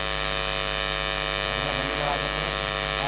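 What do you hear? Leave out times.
Steady electrical hum and buzz with many overtones, interference noise from an inverter-powered light getting into the recording.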